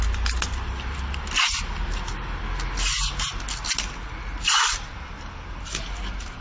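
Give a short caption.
Posters being stuck onto a shop window: a dozen or so short hissing strokes of paper and tape worked against the glass.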